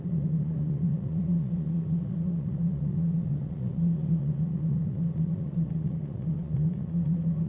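Steady low hum of constant pitch, loud and unbroken: background noise running under the recording.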